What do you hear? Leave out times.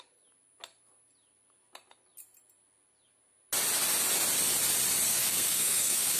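Stovetop pressure cooker whistling: after a few faint ticks.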